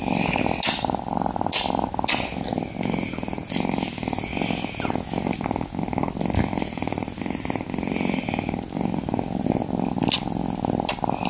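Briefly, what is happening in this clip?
Burmese kitten purring steadily while being stroked. A few sharp clicks sound now and then.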